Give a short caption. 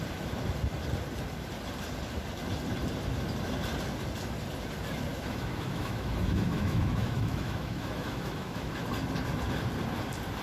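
Heavy rain pouring steadily onto a flooded street and parked cars.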